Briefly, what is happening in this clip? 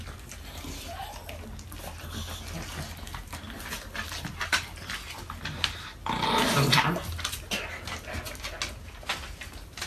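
Dogs moving about on a hardwood floor, with many scattered light clicks and snuffles.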